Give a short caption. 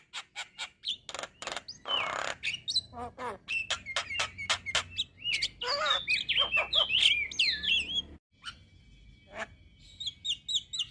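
Male Javan myna singing: bursts of varied chirps, whistles and harsh squawks.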